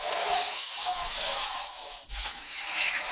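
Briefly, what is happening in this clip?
Hanwoo beef steak sizzling steadily in hot oil on a flat griddle.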